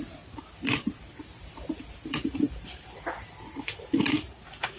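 Steady high-pitched insect chorus, with four sharp clicks and knocks as the telescopic pole pruner's pole and cutting head are handled, about a second in, midway, and twice near the end.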